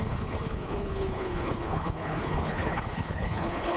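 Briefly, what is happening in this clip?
Rotax Max 125cc two-stroke single-cylinder kart engine at racing speed, heard from the driver's seat: the revs climb along each straight and drop into each corner, several times over, with a steady rushing noise underneath.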